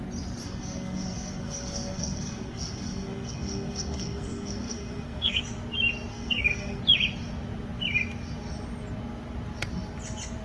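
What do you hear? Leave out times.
Songbirds chirping: a long run of short, high chirps.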